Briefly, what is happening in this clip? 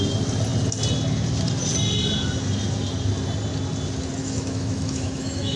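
Busy street background.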